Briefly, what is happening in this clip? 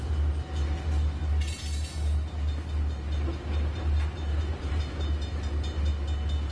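Loaded ethanol tank cars rolling over a grade crossing, with a steady low rumble and clatter of wheels on rail.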